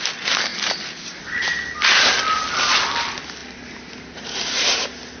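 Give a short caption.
A woven plastic sack rustling and crinkling while it is handled and fitted into a plastic crate, with sharp clicks and knocks from the crate.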